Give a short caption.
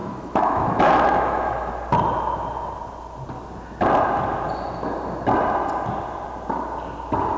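Racquetball rally: about eight sharp, echoing cracks at uneven intervals as the ball is struck by racquets and smacks off the court walls, each hit ringing on in the enclosed court.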